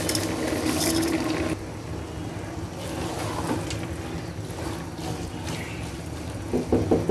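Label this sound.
frying pan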